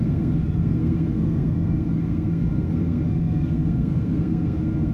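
Boeing 777-200ER cabin noise in flight, heard from a seat over the wing: a steady, loud, low drone of jet engines and airflow with faint steady whining tones above it.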